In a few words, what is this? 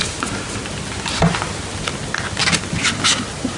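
paper pages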